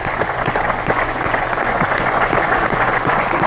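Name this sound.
applause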